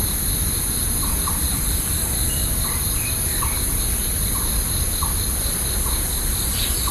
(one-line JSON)
{"title": "Tianmu, Shilin District - Hiking trails", "date": "2012-06-23 08:19:00", "description": "Hiking trails, Sony PCM D50 + Soundman OKM II", "latitude": "25.13", "longitude": "121.53", "altitude": "114", "timezone": "Asia/Taipei"}